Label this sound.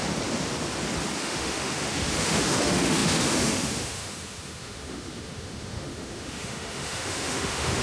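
ocean waves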